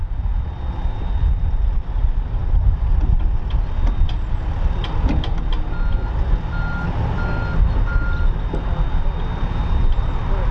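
Tracked excavator's diesel engine running steadily as the digger works, with a few sharp clanks. About halfway through, a reversing alarm beeps four times, evenly spaced.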